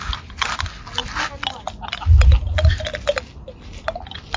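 Hard candy lollipop being bitten and chewed close to the microphone for candy ASMR: a stream of sharp crackling clicks and crunches, with a low thump a little past two seconds in.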